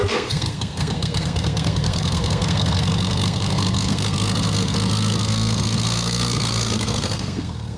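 1947 Farmall B's four-cylinder overhead-valve engine catching right away and running fast and steady on a seized throttle that holds it wide open, then dying down near the end.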